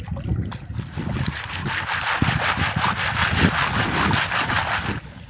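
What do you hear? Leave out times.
Water sloshing and splashing through a plastic mesh basket of small clams as it is shaken back and forth in shallow river water to rinse off the mud.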